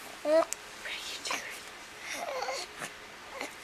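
A baby's vocal sounds: short high-pitched coos in the first half-second, then softer breathy little sounds.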